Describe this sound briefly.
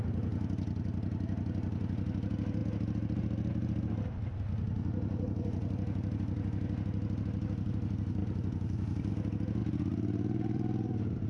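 Small engine of a modified racing riding lawnmower running hard as the mower is driven.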